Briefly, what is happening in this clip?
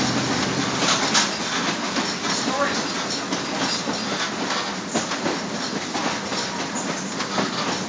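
Chicago, North Shore & Milwaukee interurban car 251 running along the rails, heard from inside the car with a steady rumble and clickety-clack.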